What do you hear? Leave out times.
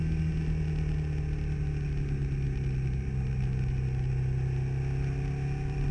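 Motorcycle engine running at road speed on a winding road, its note slowly rising and falling with the throttle through the bends.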